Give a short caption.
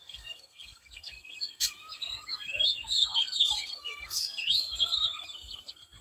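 Several small birds chirping and calling in short, high notes that bend up and down in pitch.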